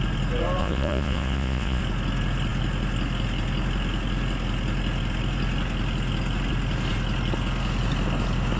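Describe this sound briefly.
Bucket truck's engine running steadily while its boom holds the bucket aloft.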